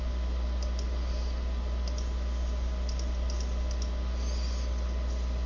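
A few faint computer mouse clicks, some in quick pairs, over a steady low electrical hum, with a short hiss near the end.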